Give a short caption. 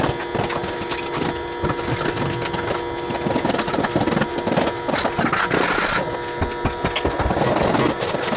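Metal fabrication work on a tubular steel railing: scattered knocks and clatter of metal being handled.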